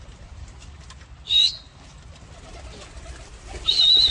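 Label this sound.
pigeon wings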